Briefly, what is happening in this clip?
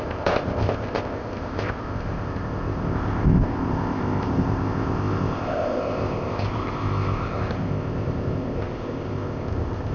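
City street traffic and road noise heard from a moving e-scooter.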